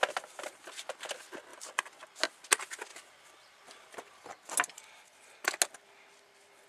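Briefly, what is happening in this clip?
Clicks and knocks of a plastic toolbox being handled.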